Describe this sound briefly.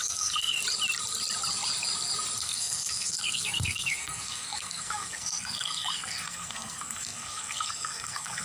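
Trickling water, with a brown-chested jungle flycatcher's short chirps, rapid trills and a falling whistle scattered throughout over a steady high ringing.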